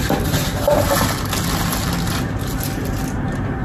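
Statue packaging being handled and unpacked: two sharp clicks in the first second, the second louder, with faint rustling of plastic wrap and foam that dies away about halfway through.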